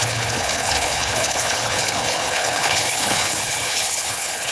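Sliced beef sizzling steadily in oil and sauce in a hot pot while it is stirred with chopsticks.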